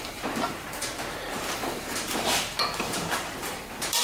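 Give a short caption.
Light metal clicks and scrapes of a screwdriver prying at a snap ring in a drive shaft U-joint yoke.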